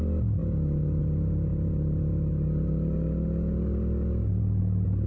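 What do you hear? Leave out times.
Yamaha MT-07's parallel-twin engine heard from the rider's seat under way.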